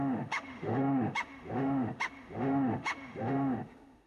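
A man wailing in comic drunken crying: a string of five long rising-and-falling cries, about one every 0.8 seconds, each broken off by a sharp gasping intake of breath.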